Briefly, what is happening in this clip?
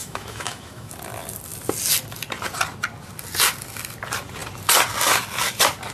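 Cardboard blister-card toy packaging being torn open by hand: irregular sharp rips and crinkles with short quiet gaps between them.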